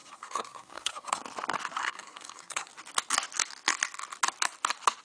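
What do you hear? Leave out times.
Perforated card tabs on a pull-tab lottery ticket being pried up and peeled open by fingers: a run of irregular, crisp clicks and crackles of tearing, flexing cardstock.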